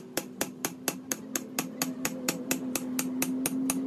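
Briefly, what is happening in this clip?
Hammer tapping a steel king pin down into a truck front-axle steering knuckle.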